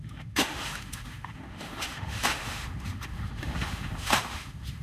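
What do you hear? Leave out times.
Plastic bucket scooping and flinging muddy water out of a shallow ditch, bailing it down.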